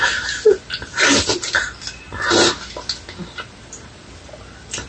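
A woman sneezing three times into her hand, about a second and a half apart, after eating spicy sambal with raw garlic and shallots.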